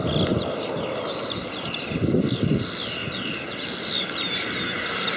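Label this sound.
birds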